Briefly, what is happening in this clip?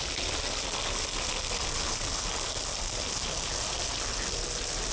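Stiff push brush scrubbing a wet, soapy rug in quick, even back-and-forth strokes.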